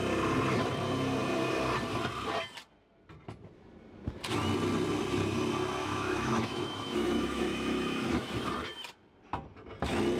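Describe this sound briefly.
Cordless drill boring holes up through a van's floor and the rear bed plate from underneath, its motor whining steadily.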